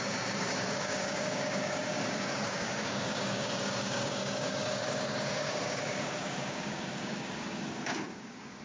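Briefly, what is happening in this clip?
1949 Chevrolet 3800 one-ton pickup's inline-six engine idling steadily.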